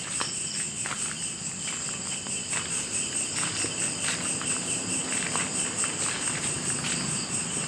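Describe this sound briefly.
Night insects chirring steadily in several high-pitched tones.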